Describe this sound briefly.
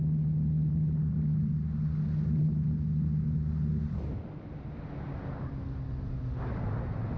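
Single-cylinder 150–160 cc motorcycle engines held at high, steady revs near top speed, with heavy wind rush on the microphone. The engine note changes abruptly in pitch and level several times.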